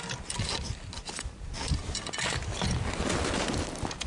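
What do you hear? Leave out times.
Irregular rustling and scraping with many short clicks scattered through it.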